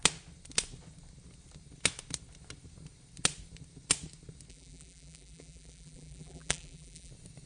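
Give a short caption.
Wood fire crackling in a fireplace: irregular sharp pops and snaps, some much louder than others, over a low steady rumble.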